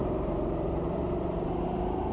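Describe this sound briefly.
Go-kart engine running at racing throttle, its pitch rising and falling again and again, over a low rumble from the onboard camera.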